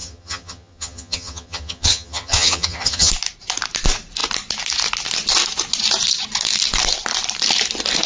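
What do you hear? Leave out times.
Glossy printed plastic wrapper crinkling and tearing as it is peeled off a lollipop ball by hand. It comes in bursts with short pauses, with scattered sharp clicks.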